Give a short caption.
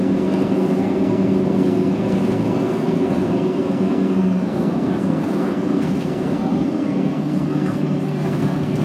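Inside a 2009 Orion VII NG Hybrid transit bus under way: its diesel-electric hybrid drivetrain runs with a steady drone, along with road and cabin noise.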